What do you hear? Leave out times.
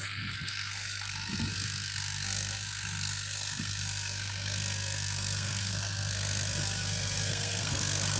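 Mahindra 415 tractor's diesel engine running at a steady speed while it drives a rotavator through the soil.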